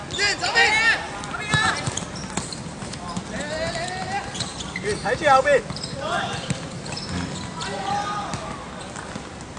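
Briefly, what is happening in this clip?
Footballers shouting calls to each other during play, with thuds of the ball being kicked and bouncing on a hard court.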